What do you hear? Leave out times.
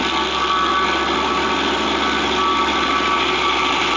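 Tractor-driven Shaver SC50 PTO stump grinder running steadily, its cutting wheel grinding into a stump, over the steady running of the tractor engine.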